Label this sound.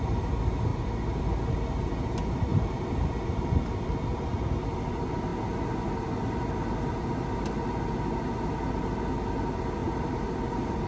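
car engine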